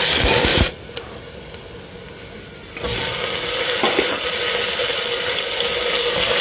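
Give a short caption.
Sliced onions and whole spices sizzling in hot oil in an aluminium pressure cooker, with a metal spoon stirring and scraping against the pot.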